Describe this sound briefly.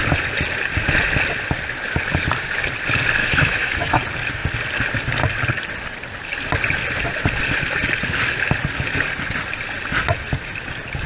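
Shallow river running steadily over a rocky bed, with a handful of sharp knocks as wading gear strikes the stones while someone wades toward the bank.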